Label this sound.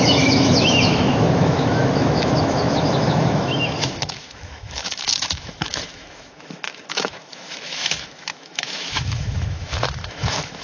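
footsteps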